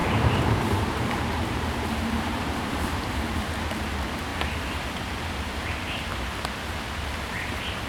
Morning in the mountains, Bird sounds, Traffic Sound, raindrop
Zoom H2n MS+XY
Puli Township, 水上巷